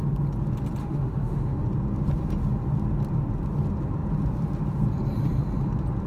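Steady road and engine noise inside a car's cabin while driving on a rain-wet road, with a few faint, irregular ticks.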